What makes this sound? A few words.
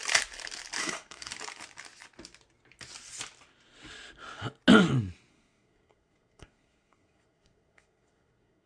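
foil wrapper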